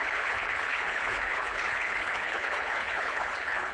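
A large audience applauding steadily, a dense mass of many hands clapping.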